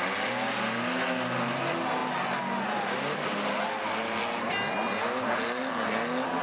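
Several unlimited banger race cars' engines revving together, their pitches rising and falling as they accelerate and ease off.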